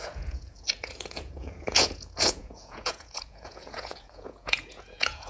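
Close-miked chewing of a mouthful of rice and meat curry eaten by hand: wet mouth smacks and crunches at an uneven pace, the loudest two about two seconds in.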